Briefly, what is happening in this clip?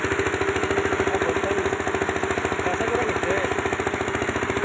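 Single-cylinder 8.5 hp diesel engine running steadily, driving a multi-purpose chopper-grinder while material is fed into its hopper and ground.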